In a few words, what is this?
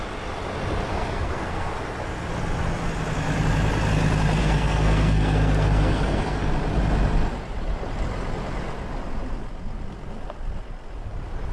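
ute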